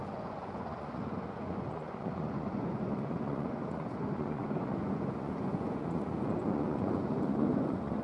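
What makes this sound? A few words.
armoured vehicle engine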